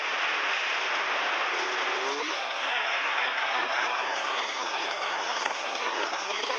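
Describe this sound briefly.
Snowmobile engine running under way, its pitch rising several times as the throttle is opened, over a steady rushing noise.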